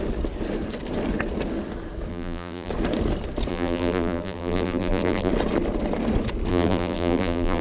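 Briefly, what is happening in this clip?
Mountain bike riding fast down a rough track: wind buffeting the action camera's microphone over tyre noise, with short clicks and rattles from the bike over bumps.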